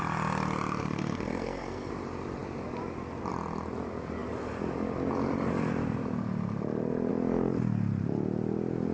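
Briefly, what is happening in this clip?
Motor vehicles on the road heard from a moving bicycle.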